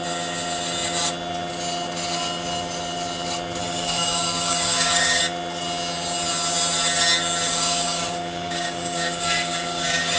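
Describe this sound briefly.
Small wood lathe motor humming steadily while a hand-held turning tool cuts a spinning zebrano pen blank, a rough scraping hiss that comes and goes with each pass of the tool. This is the blank being roughed down, taking off the bulk before final shaping.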